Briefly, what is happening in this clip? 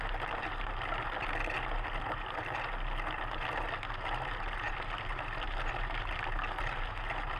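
Mountain bike rolling downhill on a loose gravel trail, heard from a camera on the front fork: a steady crunch and rattle of the knobby front tyre over the stones, with small clicks and clatter from the bike over the bumps.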